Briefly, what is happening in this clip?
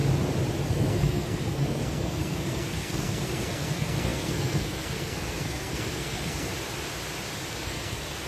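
Heavy thunderstorm rain falling steadily.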